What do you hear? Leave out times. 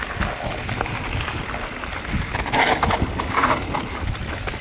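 Wind buffeting the microphone and mountain-bike tyres rolling over dry dirt and gravel while riding singletrack: a steady rushing, crunching noise with an uneven low rumble.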